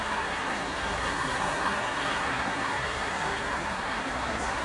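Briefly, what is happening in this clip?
Steady street traffic from cars and electric scooters passing.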